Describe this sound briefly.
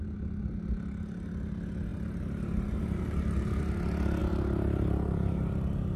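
An engine running steadily with a low hum.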